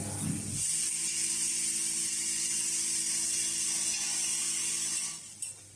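CNC spring-making machine running a forming cycle: a steady mechanical whir with a strong hiss that starts a little under a second in and cuts off suddenly about five seconds in, followed by a single click.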